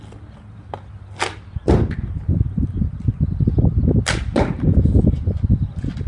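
Hockey stick striking a small hard ball on asphalt during stickhandling: scattered sharp clicks and cracks, the loudest about one and a half seconds in and two more close together near the middle, over a rough low rumble.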